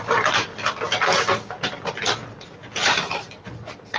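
Stiff brown pattern paper rustling and crinkling as the sheets are lifted, folded over and smoothed down by hand, in irregular bursts.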